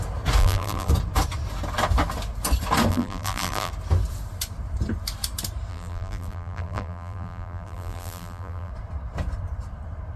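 A run of sharp clicks and knocks, dense for the first few seconds and then only occasional, over a steady low rumble: parts and tools being handled during work inside a van.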